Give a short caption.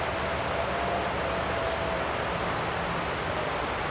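Woodland ambience.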